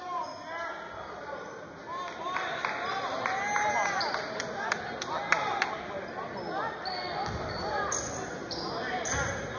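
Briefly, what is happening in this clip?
Basketball bouncing on a hardwood gym floor amid spectators' voices, echoing in a large gym.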